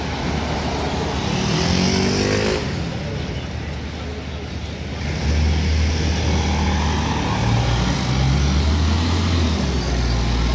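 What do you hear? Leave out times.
City street traffic: cars and motor scooters passing.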